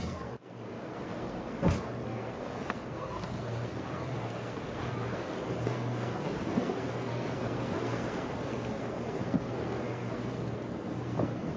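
Surf and rough water at an inlet, with wind gusting on the microphone and the low hum of boat engines coming and going underneath. There is a sharp knock about two seconds in.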